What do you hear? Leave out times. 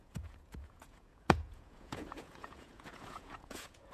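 Axe splitting firewood: a series of sharp, irregularly spaced strikes of the blade into wood.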